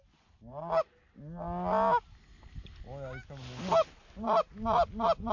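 Short reed goose calls blown to mimic Canada geese: single honks, a longer drawn-out call about one and a half seconds in, then a quick run of short honks near the end.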